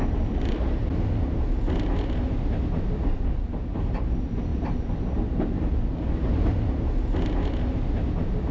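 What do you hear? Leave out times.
Alishan Forest Railway narrow-gauge train running.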